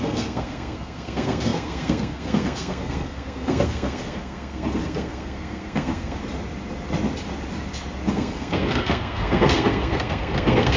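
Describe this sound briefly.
Running noise of a diesel railcar heard from inside the carriage: a steady low rumble with the wheels clacking over rail joints.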